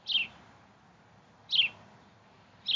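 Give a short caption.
A bird calling.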